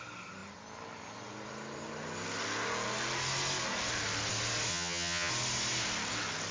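A GMC pickup and a 1955 Chevrolet launching side by side in a drag race and accelerating hard past, their engine notes climbing and dropping with the gear changes. The sound builds from the start and is loudest in the middle as the pickup goes by, with the Chevy following near the end.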